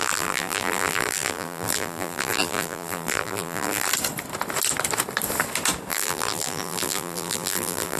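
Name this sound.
plastic packaging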